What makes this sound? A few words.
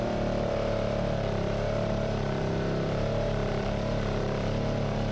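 UTV engine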